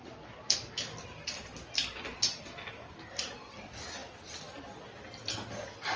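Mouth sounds of someone eating rice and egg curry with their fingers: irregular short, wet smacks and chewing clicks, roughly one a second.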